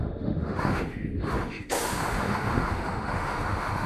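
Auman dump truck's diesel engine running, with a sudden loud hiss of air starting about two seconds in and continuing steadily.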